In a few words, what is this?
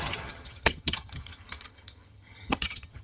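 LEGO bricks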